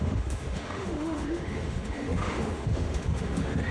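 A horse whinnies faintly about a second in, with distant voices in the background.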